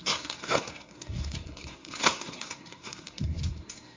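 Foil trading-card pack wrapper being torn open and crinkled by hand, in scattered crackles, with two soft low thumps from handling in between.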